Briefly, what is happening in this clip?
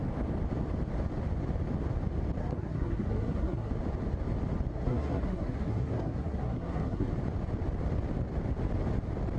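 Phoenix bass boat running across open water: a steady, loud rush of wind on the microphone mixed with outboard motor and hull noise.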